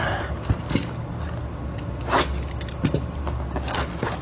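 Hands handling trading cards and a cardboard blaster box on a table: a sharp clack at the very start, then scattered light taps and scrapes, with a few quick scrapes near the end as the box is opened.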